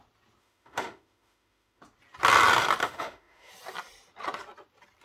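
Clear plastic packaging of a model railway coach being handled and opened by hand. There is a click about half a second in, a loud rustle of plastic about two seconds in, lighter scratchy rustling after it, and a sharp click near the end.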